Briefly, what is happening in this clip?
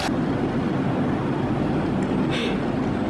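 Thick stew bubbling in a pot while it is stirred with a wooden spoon.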